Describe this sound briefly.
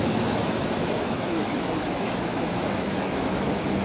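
Steady rushing noise of canal boat traffic and churned water, with the low, steady drone of a vaporetto water bus's engine as it passes below.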